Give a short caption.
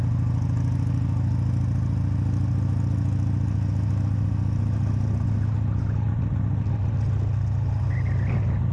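Motorcycle engine running steadily while ridden along a street, with wind and road noise.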